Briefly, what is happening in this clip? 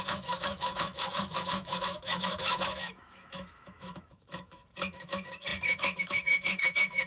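Hacksaw cutting through a metal plate clamped in a vice, in quick back-and-forth strokes.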